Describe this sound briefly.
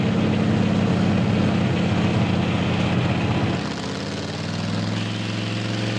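Homemade circular-saw sawmill running: the engine that drives it runs steadily while the big blade rips through the log on the carriage, with a hissing cutting sound over the engine.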